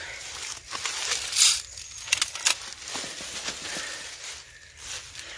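Dry fallen leaves and twigs rustling and crunching, with a few sharp clicks and cracks; loudest about one and a half seconds in.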